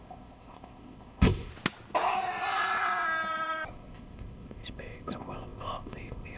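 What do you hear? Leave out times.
A single sharp crack of a bowshot.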